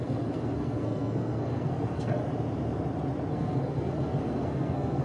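Steady low road and engine rumble of a car driving on a highway, heard from inside the cabin.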